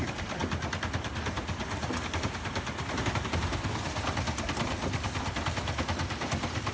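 Pedal boat under way, its paddle wheel and pedal drive churning the water with a rapid, steady clatter over a low rumble.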